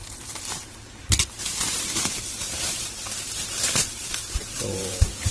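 Crinkling and rustling of a black plastic, bubble-wrapped parcel being cut open and handled, with a sharp scissor snip about a second in. A low, wavering hum starts near the end.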